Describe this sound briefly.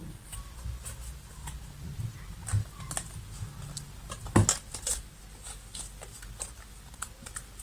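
Fingertips tapping on a smartphone touchscreen during a game: faint, irregular taps.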